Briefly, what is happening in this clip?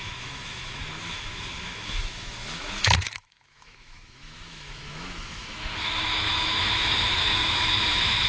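Stand-up jet ski engine running at speed, its pitch rising and falling with the throttle, over rushing water and spray.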